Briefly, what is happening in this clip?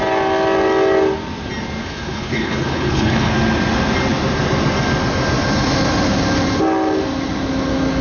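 Amtrak GE P42DC diesel locomotive running past close by, its engine rumbling.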